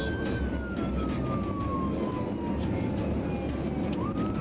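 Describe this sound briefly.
Police car siren wailing, heard from inside the pursuing patrol car: its pitch holds, falls slowly.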